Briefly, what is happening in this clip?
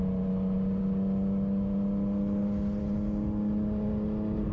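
Yamaha MT-09's three-cylinder engine running through a loud exhaust under way in traffic. It holds a steady note that eases off and picks up again a few times.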